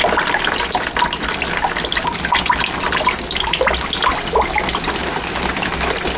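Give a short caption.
Backed-up water from a clogged kitchen drain line running out of a loosened cleanout into a plastic bucket, splashing and trickling steadily.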